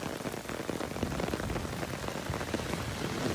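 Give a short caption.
Heavy rain pouring steadily, pattering on an umbrella overhead and on the wet pavement.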